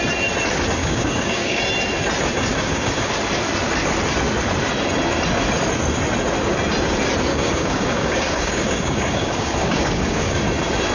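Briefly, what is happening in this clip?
A freight train of tank cars rolling past, its steel wheels clattering steadily over the rail joints.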